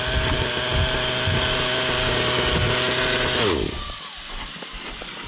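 Two-stroke glow (nitro) engine of an RC helicopter running steadily on the ground, then cut off a little under three and a half seconds in, its pitch falling quickly as it dies. Afterwards only a quieter low rumble remains.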